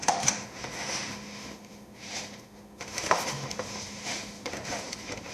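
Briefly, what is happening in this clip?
Fresh kale leaves being torn by hand and dropped into a soup pot, with a plastic produce container crinkling: irregular rustling and crackling, over a faint steady hum.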